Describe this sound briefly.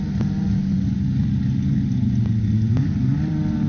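Turbocharged diesel engine of a long-tail racing boat running hard at high revs, its note holding steady.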